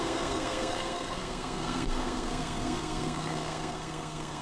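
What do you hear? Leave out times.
KitchenAid stand mixer running its metal meat-grinder attachment, a steady motor hum as it grinds chilled fat and meat.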